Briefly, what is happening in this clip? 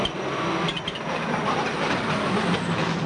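Subaru Impreza WRC rally car's turbocharged flat-four engine at full throttle, its revs climbing and dropping back again and again through quick gear changes.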